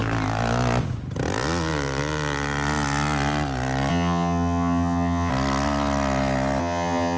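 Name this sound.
motorcycle engine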